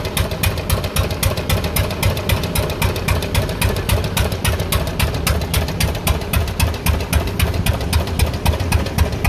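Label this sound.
stationary engine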